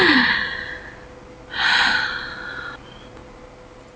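A woman's voiced sigh that falls in pitch and fades over about a second, followed by a softer breath about two seconds in.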